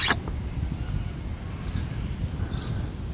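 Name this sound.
cockatoo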